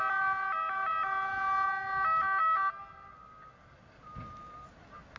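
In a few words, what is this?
ambulance siren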